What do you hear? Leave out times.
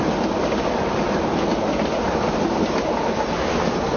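Passenger train passing on the line below, with a steady rumble of its wheels on the rails.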